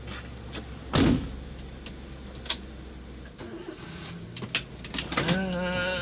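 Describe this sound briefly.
Ambulance engine idling with a steady low hum, broken by several loud door thumps and slams.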